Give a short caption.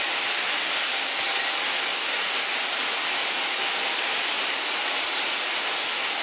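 Fuse-making machine running: a steady, even whirring hiss with no rhythm or pauses.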